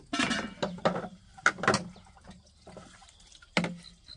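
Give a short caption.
Water splashing and trickling, with many irregular knocks and clatters.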